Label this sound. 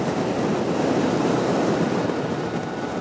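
wind noise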